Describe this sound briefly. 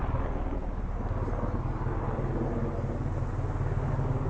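Steady hum of a multirotor camera drone's propellers.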